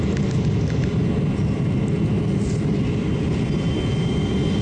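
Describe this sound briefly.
Steady cabin noise of a Boeing 777-300ER in flight: the GE90 turbofan engines and the rushing airflow heard from inside at a window seat.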